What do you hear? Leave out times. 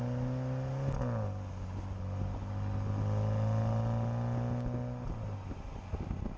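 Exhaust of a 2020 MINI JCW Countryman's turbocharged four-cylinder, driving with the automatic in Sport mode and shifting by itself. After a steady stretch and a quiet, low-running lull.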